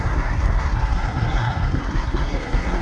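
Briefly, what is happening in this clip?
Massey Ferguson tractor's diesel engine idling steadily.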